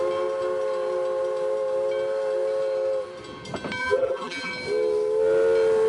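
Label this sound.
steam train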